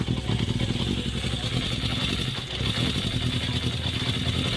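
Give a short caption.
Motorcycle engine running steadily at a constant speed.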